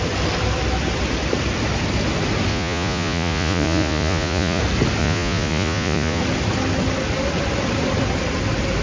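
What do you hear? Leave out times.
A dense mass of hybrid magur catfish churning and splashing in a shallow concrete tank as they feed, a steady watery hiss.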